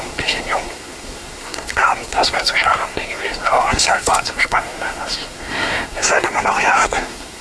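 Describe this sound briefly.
Whispered speech: a man talking in a whisper, in short phrases with brief pauses.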